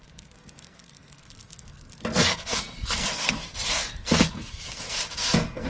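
Perforated metal pizza peel scraping across the oven's baking stone as it slides under the pizza, in a run of short rough strokes that starts about two seconds in and lasts about three and a half seconds.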